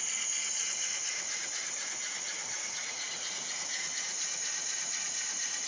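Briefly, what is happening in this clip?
CNC wood lathe turning a large wooden cylinder, its cutter shaving chips off the spinning blank: a loud, steady, high-pitched cutting noise over the running machine.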